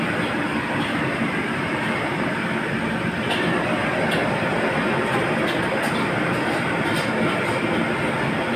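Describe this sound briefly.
Commercial gas wok burner running with a steady rushing noise under a wok of oil in which foil-wrapped pompano is frying, with a few faint metal clicks.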